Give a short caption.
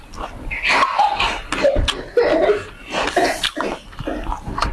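Clear plastic wrap crinkling and crackling as a sesame-seed-coated ball is handled close to a clip-on microphone, with many sharp crackles throughout.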